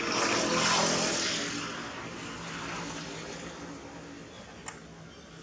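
A motor vehicle passing: its noise swells about half a second in and fades over the next second or two, over a steady low hum. A single sharp click near the end.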